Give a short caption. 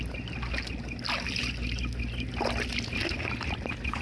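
Shallow muddy paddy water splashing and sloshing around a wader's hands and legs, with a few separate sharper splashes and a sharp click or knock, as a crab is caught and dropped into a plastic bucket. A faint high pulsing tone runs underneath.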